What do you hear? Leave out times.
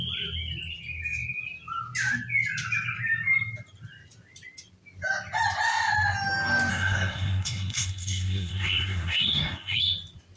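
Young male white-rumped shama singing in short bursts of varied whistles, trills and chattering notes. A low rumble comes and goes underneath.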